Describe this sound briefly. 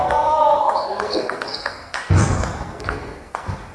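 Table tennis rallies: a plastic ball struck by rubber-faced paddles and bouncing on the table, a quick run of sharp clicks.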